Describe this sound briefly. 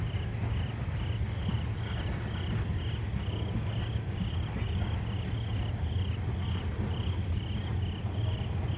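Freight train tank cars rolling past at close range: a steady low rumble of steel wheels on the rails.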